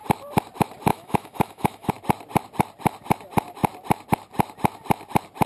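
Airsoft rifle fired shot after shot at a steady pace of about four sharp snaps a second.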